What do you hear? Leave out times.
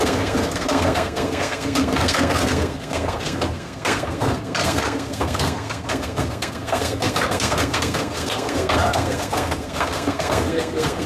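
Water sloshing and live bass flopping in a plastic weigh-in bag as it is handled over the scale, with repeated splashes and plastic rustles.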